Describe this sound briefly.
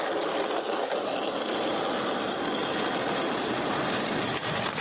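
Skateboard wheels rolling over rough asphalt: a steady, gritty rolling noise with a few short knocks.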